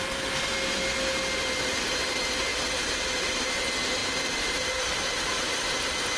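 Electric drill running steadily, a cobalt bit boring into an oiled, seized steel bolt: an even whine over hiss.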